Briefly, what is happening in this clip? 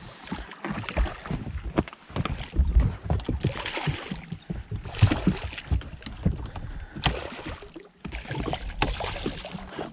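Hooked smallmouth bass thrashing and splashing at the surface beside the boat, in irregular surges of splashing water, with a few low knocks against the boat.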